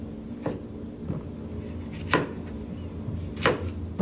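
Kitchen knife slicing through tomato and onion on a plastic cutting board: a few sharp knocks of the blade meeting the board, irregularly spaced, the loudest near the end, over a faint steady hum.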